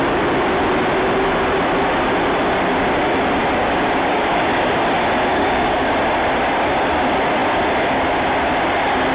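Passenger coaches of a locomotive-hauled train rolling past and pulling away, a loud, steady rolling noise of wheels on rails.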